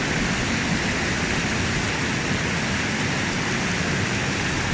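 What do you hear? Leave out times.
River water rushing through a shallow, stony riffle: a steady, even rush with no breaks.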